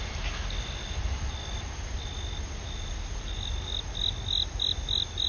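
Insects chirping: a repeated high chirp, about two a second at first, then louder and quicker, about three a second, in the last two seconds. A continuous high trill runs beneath it, along with a low rumble.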